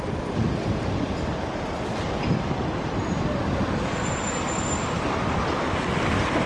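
Street traffic noise: cars and a van driving past on a wide city road, a steady rumble of engines and tyres.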